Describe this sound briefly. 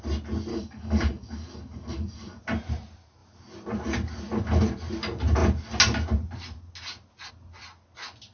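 Bicycle headset being taken apart, with its rusty cups, and the fork worked out of the head tube: gritty metal scraping and rubbing.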